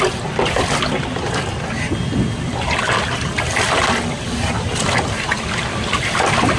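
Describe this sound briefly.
A pug pawing and digging at water in a plastic tub: irregular splashing and sloshing that comes and goes in flurries.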